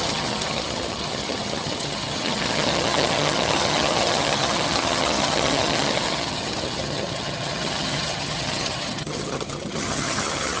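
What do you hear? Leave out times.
Garden-hose spray spattering onto the fabric flysheet of a Quechua MH100 dome tent in a steady rain-like hiss.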